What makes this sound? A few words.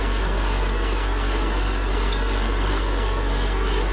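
sprayer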